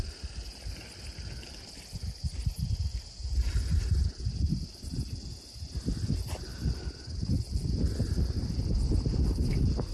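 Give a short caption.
Steady high-pitched insect chorus.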